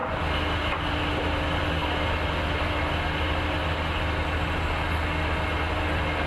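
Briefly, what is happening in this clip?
Continuous loud noise of heavy tunnelling machinery: a roadheader's spinning cutting head grinding into rock, with tunnel vehicles running.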